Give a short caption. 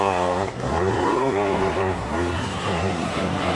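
Sidecar motocross outfits racing, their engines revving up and down over and over as they pass and accelerate out of corners.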